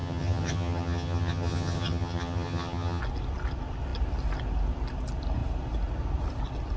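A man chewing a bite of smoked barbecue sausage, faint small mouth clicks over a steady low hum in a car cabin.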